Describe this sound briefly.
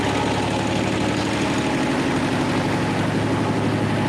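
An engine idling steadily, with an even, rapid pulsing throb.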